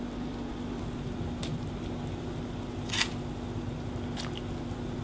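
Light clicks and knocks over a steady low hum as the lid comes off a speckled enamel stockpot and raw shrimp are dropped into the liquid. The loudest click comes about two and a half seconds in.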